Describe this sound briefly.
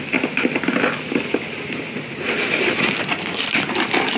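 Crinkling and rustling of a toy's cardboard box and plastic packaging being handled.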